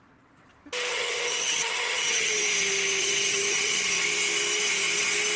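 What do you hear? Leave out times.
A few light clinks as steel plates are handled.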